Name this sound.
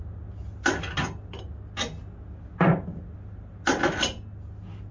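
motorcycle wheel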